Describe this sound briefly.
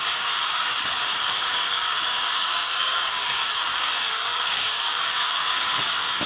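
Angle grinder running steadily with an abrasive disc against a rusty razor blade: an even abrasive hiss over a constant motor whine.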